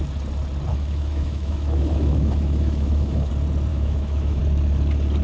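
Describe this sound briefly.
Outboard motor on a small aluminium fishing boat running steadily under way.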